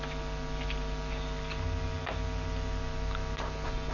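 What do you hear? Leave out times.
Steady electrical hum with a few scattered sharp clicks.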